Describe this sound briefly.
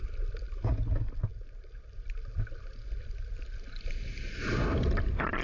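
Shallow ocean water heard muffled through an underwater camera: a steady low rumble of moving water.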